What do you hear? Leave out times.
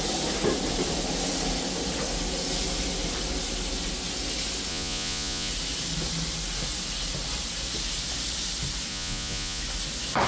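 Steady hiss of food cooking on the stove.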